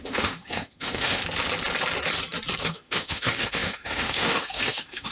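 Plastic bread bag crinkling and rustling as it is handled and opened. It comes in short bursts at first, then in a long, dense spell about half a second in, then in bursts again.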